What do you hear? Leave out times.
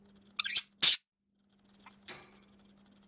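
Male budgerigar giving short, high, squeaky calls in a falsetto voice, a dozen or so scattered through, some in quick pairs.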